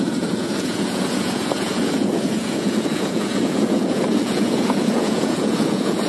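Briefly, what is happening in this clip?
Steady running noise of a motor vehicle travelling along a dirt road: engine and road noise without pause or change.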